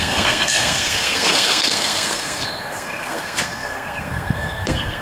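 Outdoor yard ambience with small birds chirping now and then and a steady faint high tone, broken by a few short sharp knocks, the loudest near the end.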